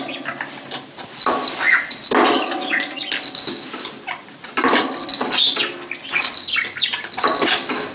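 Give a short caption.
Budgerigar chirping and chattering while knocking small toy balls about, with irregular clicks and clatters mixed with short chirps.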